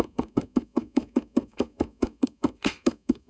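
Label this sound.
slime mixing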